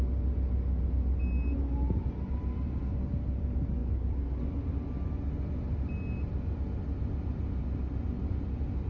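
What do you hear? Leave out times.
A drilling rig's engine and hydraulics run steadily with a low drone, heard from inside the operator's cab.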